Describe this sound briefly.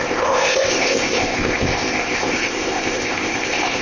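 Shallow stream of clear water running steadily over a pebble bed and around a rock, a continuous rushing trickle.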